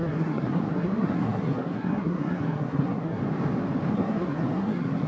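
Steady road noise of a moving car heard from inside the cabin: a low rumble of tyres and engine.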